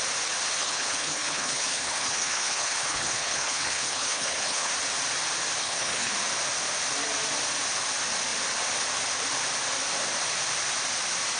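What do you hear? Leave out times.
Steady, loud rushing hiss that does not change throughout.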